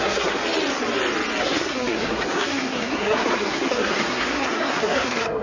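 NASCAR Cup stock cars' V8 engines at full throttle as several cars pass, their overlapping engine notes falling in pitch as they go by.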